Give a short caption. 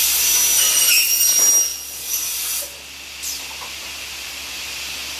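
Air-clamped aluminium-cutting circular saw running with a steady whine.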